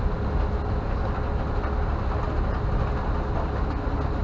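A steady low mechanical rumble with a faint constant hum, unchanging and without distinct knocks or clicks.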